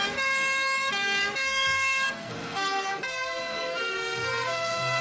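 Sirens of several Austrian fire engines sounding together as a convoy drives by. Their overlapping two-tone horns step up and down in pitch about every half second.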